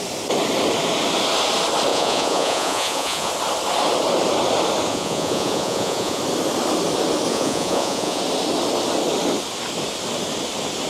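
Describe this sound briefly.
High-pressure washer jet from a self-service car-wash lance spraying water onto a mini excavator's boom and bucket, rinsing off loosened grease. A steady hiss grows fuller and louder in two long stretches while the spray strikes the metal close by.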